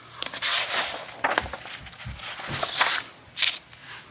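Paper rustling as a hand slides over and handles printed sheets in a ring binder, in several irregular bursts with a few sharp crackles.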